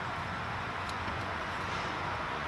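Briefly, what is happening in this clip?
A steady low rumble and hiss.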